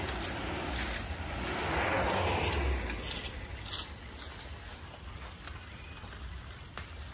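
Insects droning steadily at a high pitch. A brief swell of rushing noise comes about one and a half seconds in, and a single sharp click near the end.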